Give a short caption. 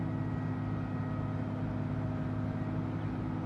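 Komatsu PC200-6 excavator's diesel engine running steadily, its note rising and easing with hydraulic load as it digs sand and swings.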